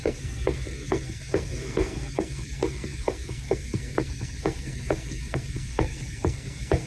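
A dotting tool tapping onto the wet paint on a canvas: faint, light taps at an even pace of about two a second.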